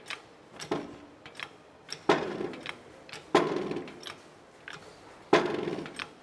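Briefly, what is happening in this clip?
Shop press being worked stroke by stroke to push a transmission clutch pack down its shaft.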